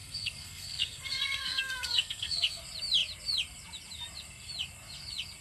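Chicks peeping: a steady run of short, high, falling cheeps, about three a second. About a second in, a longer, lower, slightly falling call sounds over them for about a second.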